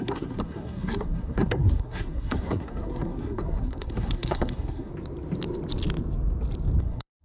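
Low rumble of wind and water around a kayak on the camera's microphone, with scattered sharp clicks and knocks from pliers and hands working a hook into a small live baitfish. The sound cuts out for a moment near the end.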